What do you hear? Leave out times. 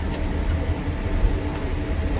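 Cabin noise of a Boeing 787 rolling along the runway after touchdown: a steady low rumble from the wheels on the runway and the idling engines, with a few faint ticks from the cabin.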